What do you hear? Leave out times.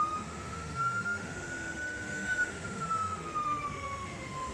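An emergency vehicle siren wailing in slow sweeps over a steady hum of traffic.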